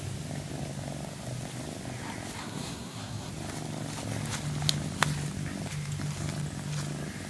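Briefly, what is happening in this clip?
RagaMuffin-mix kitten purring steadily and faintly.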